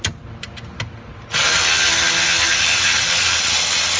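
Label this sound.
cordless drill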